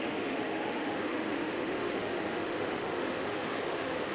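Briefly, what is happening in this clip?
O-gauge model trains running on three-rail track close by, a steady clatter of metal wheels rolling and clicking over the rail joints.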